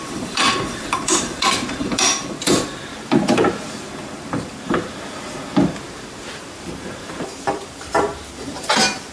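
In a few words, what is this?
hand tools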